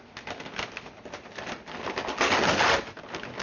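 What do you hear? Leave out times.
Gift-wrapping paper being torn open and crumpled: a quick run of crackling rips.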